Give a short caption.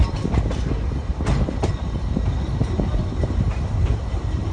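Narrow gauge railway carriage rolling slowly, heard from on board: a steady low rumble of the wheels and running gear, with frequent sharp clicks and knocks as the wheels pass over the rail joints.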